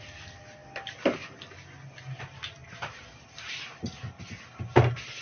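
A few light knocks and clicks of household handling in a quiet room, spread out with gaps between them: the clearest about half a second in and two close together near the end.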